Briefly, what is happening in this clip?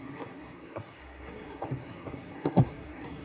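Punch-down tool pressing network cable wires into the slots of a keystone jack: a string of sharp, irregularly spaced clicks as each wire is pushed down and cut, over a steady low hum.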